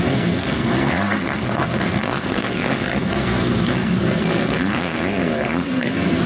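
Several motocross bike engines racing at once, revving hard, their pitches overlapping and rising and falling as the riders accelerate and shift.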